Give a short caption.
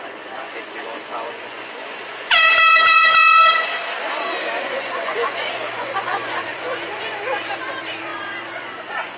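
Vehicles of a slow convoy rolling past, with voices around them.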